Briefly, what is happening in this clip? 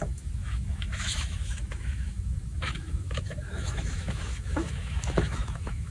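Scattered faint scuffs, taps and scrapes of hands and climbing shoes on sandstone as a climber moves up a boulder problem, over a low steady background rumble.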